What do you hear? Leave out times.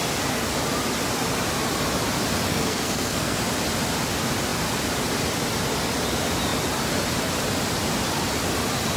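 Steady rushing of moving water in an indoor water park's lazy river: a constant, even noise with no breaks.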